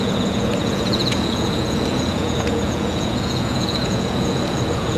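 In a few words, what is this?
insect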